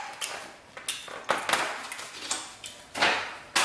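A fork clicking and scraping in plastic takeout bowls while eating: a series of about half a dozen sharp knocks and scrapes.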